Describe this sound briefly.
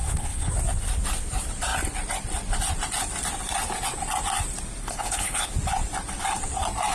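Metal spatula scraping fried eggs loose from a frying pan.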